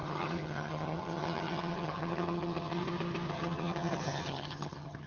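Drift car engine held at high revs in a steady note, with tyre noise from the slide; the note falls away near the end.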